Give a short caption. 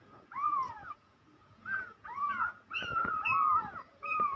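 Young kittens mewing.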